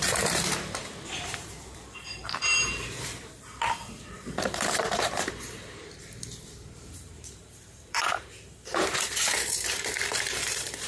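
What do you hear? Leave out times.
Hands handling glass jars and packaged snacks in cardboard boxes: crinkling of plastic wrappers in several short stretches.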